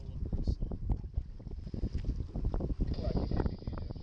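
Wind buffeting the microphone aboard a boat at sea, a gusty, uneven rumble.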